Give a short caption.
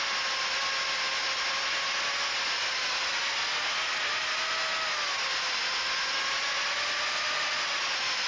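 Brushless motors and propellers of a micro FPV quadcopter whining in flight, the pitch rising and falling with the throttle over a steady rushing hiss, heard from the quad's onboard camera.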